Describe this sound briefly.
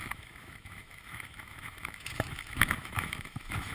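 Wind rushing over the microphone as a skier descends through deep powder, with the skis hissing and spraying through the snow.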